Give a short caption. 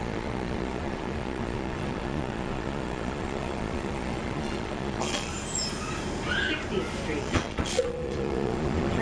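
Cabin of a 2011 NABI 40-SFW transit bus in motion: the Cummins ISL9 inline-six diesel engine running with its radiator fan on, over steady road and body noise.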